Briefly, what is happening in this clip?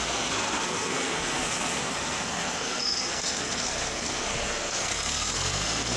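City street traffic: a car drives past close by.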